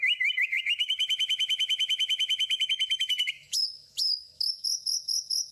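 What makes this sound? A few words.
songbird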